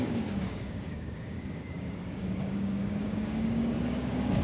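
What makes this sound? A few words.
garbage truck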